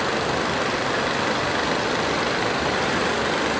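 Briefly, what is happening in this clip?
Engines of several wooden fishing boats motoring through rough water, mixed with a steady rushing wash of waves and wind.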